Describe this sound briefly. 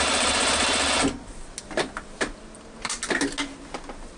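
Juki sewing machine stitching a patchwork seam.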